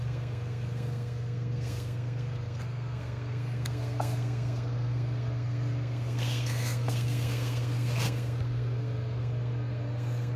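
A steady low hum, with a few faint clicks and a short patch of rustling about two-thirds of the way through.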